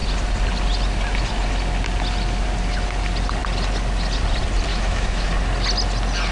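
Several birds calling: many scattered short, high chirps and squeaks, with a single louder short note about three seconds in.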